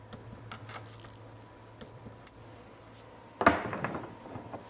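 A few faint clicks from a hand wrench working on nuts. Then, about three and a half seconds in, a short metallic clatter as a metal tool is set down.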